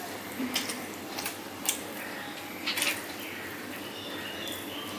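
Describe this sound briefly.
Close-up hand-eating sounds: fingers picking apart fried fish on a steel plate and wet chewing, with scattered small clicks and taps. A faint steady low hum runs underneath.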